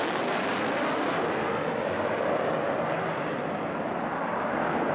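Two Dassault Mirage 2000 fighter jets flying past with a loud, steady jet roar. The high hiss is strongest at first and dulls gradually as they draw away.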